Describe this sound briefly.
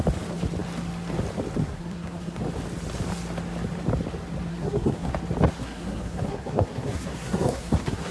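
Wind buffeting the microphone, with sea water rushing and splashing along the hull of a sailing yacht underway in a building swell. A steady low hum runs underneath.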